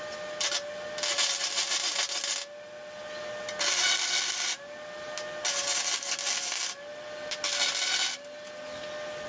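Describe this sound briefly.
Wire-feed welder tack-welding steel square tubing.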